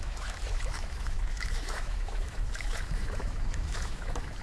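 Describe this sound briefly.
Water sloshing and splashing at the lake edge as a keepnet is drawn out and roach are released, with scattered short splashes and drips over a steady low rumble of wind on the microphone.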